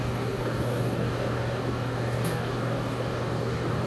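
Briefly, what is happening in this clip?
Steady low hum with an even whooshing hiss from a running ventilation fan.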